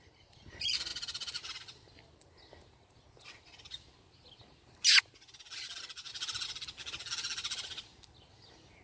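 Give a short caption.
A flock of wild parrots calling from the trees.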